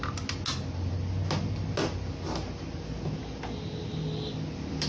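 Sharp plastic clicks and knocks: a mains plug pushed into a power strip, with several clicks close together in the first second, then a click about five seconds in as the XENON PRO-XA 1240F amplifier's power switch is pressed.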